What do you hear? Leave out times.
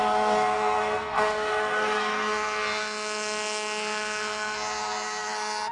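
Fire truck sirens wailing, their pitch falling slowly and swooping back up in long sweeps, more than one at a time.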